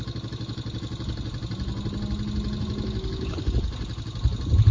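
Small gas-engine-driven air compressor running, with a steady, evenly pulsing low engine sound that gets louder about four and a half seconds in.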